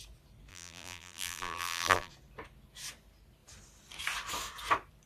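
Magazine pages being handled and turned by hand: a few faint paper rustles and swishes, the main ones about two seconds in and again near the end.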